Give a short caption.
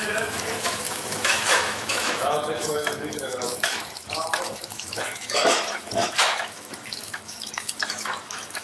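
Sea bass fillet sizzling in oil in a nonstick frying pan, with a metal fork and spoon clicking and scraping against the pan as it is turned and basted.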